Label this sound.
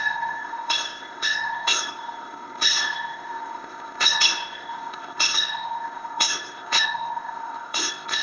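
level crossing bell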